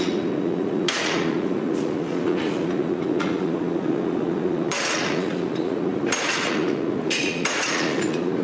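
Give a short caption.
Hammer striking punches and chisels held against red-hot steel on an anvil, sinking the eyes and nostrils of a forged dragon head. The blows come in runs of rapid strikes with short pauses between, over a steady low roar.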